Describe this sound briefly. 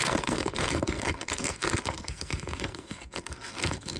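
A foil-wrapped Panini Prizm Draft Picks baseball card pack being ripped open by hand, the wrapper crinkling and crackling as it is pulled apart and the cards are slid out.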